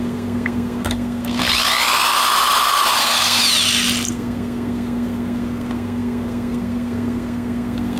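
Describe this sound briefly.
Cordless drill-driver turning the screws in the base of a Lenovo W520 laptop.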